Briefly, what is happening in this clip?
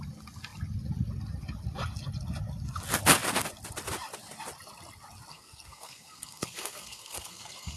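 Small waves lapping and trickling with light dripping, over a low wind rumble that comes and goes.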